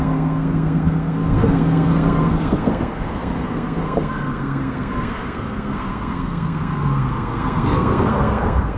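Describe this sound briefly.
Huck Cycles Stinger 3000 electric moped's motor whining under way.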